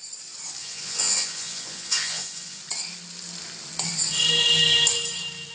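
Metal spoon stirring and scraping sliced carrots around a metal kadhai, strokes about once a second, over a sizzle of warm mustard oil. A faint steady tone sounds in the second half.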